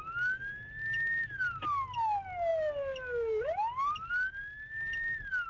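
Police car siren on a slow wail: the tone rises over about a second and a half, holds briefly, then falls over about two seconds, going through the cycle twice.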